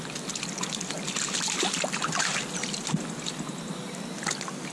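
Water splashing and dribbling as a rainbow trout is handled in a landing net held in creek water: a flurry of splashes from about one to two and a half seconds in, then a single sharper knock.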